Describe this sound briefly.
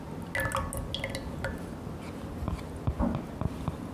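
Liquid poured from a small glass cup into an enamel saucepan of water, dripping and splashing lightly.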